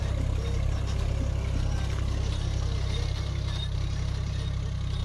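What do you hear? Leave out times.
Diesel engine of a 40 hp John Deere tractor running steadily under load as it pulls a chisel plough through the soil, fading gradually as the tractor moves away.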